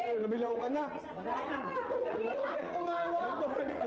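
Several people talking over one another at once: lively group chatter.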